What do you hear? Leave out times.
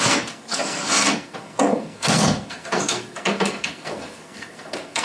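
Cordless drill backing out the three screws that hold two cabinet face frames together.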